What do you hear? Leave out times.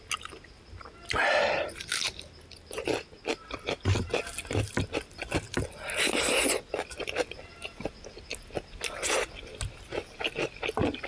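A person eating fried pig's feet, picked up close by a clip-on microphone.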